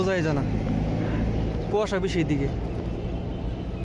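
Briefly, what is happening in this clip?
A man talking to the camera in short phrases, over a steady low rumble.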